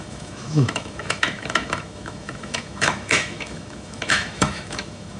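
LEGO plastic bricks being handled and pressed together: a run of small plastic clicks, with two sharp snaps about three and four seconds in, and a short falling squeak about a second in.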